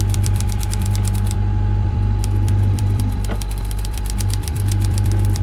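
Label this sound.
typewriter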